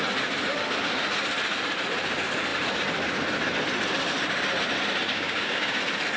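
Steady running noise of a train hauled by a Shay geared steam locomotive, heard from aboard an open passenger car: the sound of the locomotive working and the wheels on the rails blends into one even noise.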